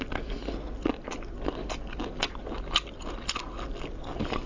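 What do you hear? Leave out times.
Eating steamed lobster: biting and chewing the meat, with many sharp crunches and clicks throughout.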